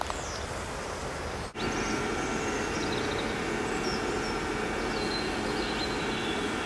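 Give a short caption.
Outdoor ambience with faint bird chirps and a few small clicks.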